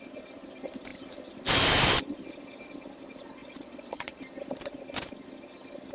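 A single short burst of hissing air noise, about half a second long, a little under two seconds in, followed by a few faint clicks of the plastic panel being handled.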